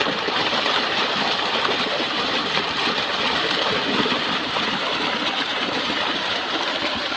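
Dense, continuous splashing of many fish thrashing at the surface, crowded together in a drag net pulled into the shallows: a steady patter of small slaps and spatters.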